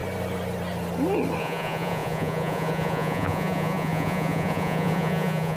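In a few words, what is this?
motorcycle engine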